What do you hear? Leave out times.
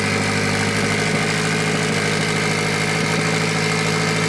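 Mitsubishi Lancer Evolution VIII's freshly rebuilt turbocharged 4G63 four-cylinder engine idling steadily on its first run after the rebuild.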